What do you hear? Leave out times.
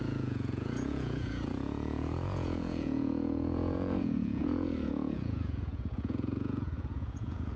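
Honda CRF250 Rally's single-cylinder four-stroke engine running while being ridden, its pitch rising and falling with the throttle.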